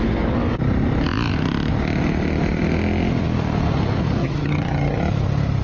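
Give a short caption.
Dirt bike engine running, loud and steady.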